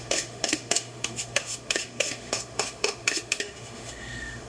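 Metal spoon clinking against a cup as something is stirred, quick irregular clinks that die away about three seconds in. A low steady hum runs underneath.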